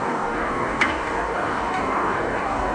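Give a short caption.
Steady wind and tyre noise from a bicycle being ridden, heard through a handlebar-mounted action camera.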